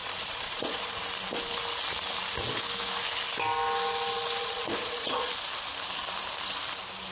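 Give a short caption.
Sliced beef, garlic and ginger sizzling steadily in hot oil in a wok, while a wooden spatula stirs them, scraping and knocking against the pan at irregular intervals.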